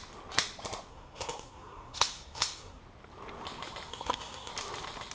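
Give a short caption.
Airsoft guns firing single shots.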